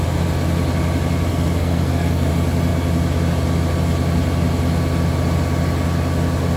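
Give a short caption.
Western Star vacuum excavation truck with a Weichai diesel engine, running steadily as a loud, even low drone with a stack of steady tones.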